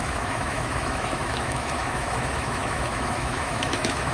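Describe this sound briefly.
Chili sauce bubbling at a simmer in a frying pan as it reduces to a thick consistency, stirred with a wooden spoon that knocks against the pan a few times.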